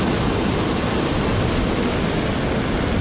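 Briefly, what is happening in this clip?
Floodwater rushing and churning as white water over rocks and a concrete weir step, a loud, steady rush of water from a rain-swollen canal.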